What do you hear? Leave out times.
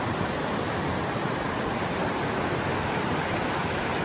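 Mountain creek rushing over granite slabs and small rapids: a steady, even rush of water.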